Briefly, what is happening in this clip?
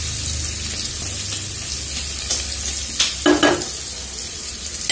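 Chopped onions and whole spices sizzling in hot oil in a frying pan. A wooden spatula stirs them, knocking against the pan in several short clusters.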